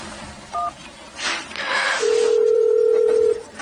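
A phone keypad beeps once as a number is dialed, then a steady telephone ringing tone on the line sounds for about a second and a half.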